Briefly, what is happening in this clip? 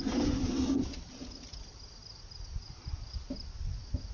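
Insects trilling steadily on a high pitch.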